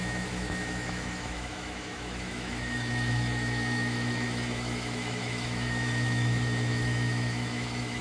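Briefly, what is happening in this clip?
Flywheel resurfacing grinder running, its motor-driven cup grinding wheel grinding the face of a 1977 MGB flywheel with a steady hum.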